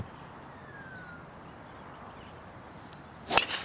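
A golf driver striking a teed-up ball: one sharp crack about three and a half seconds in, over a low, steady outdoor background.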